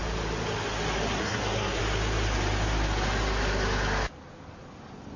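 Boat engine running with a steady low drone under a loud rush of wind and water on the microphone; the sound drops sharply to a quieter engine drone about four seconds in.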